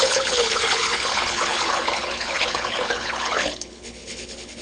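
Liquid poured in a steady splashing stream from a glass measuring cup into a cooking pot, stopping about three and a half seconds in.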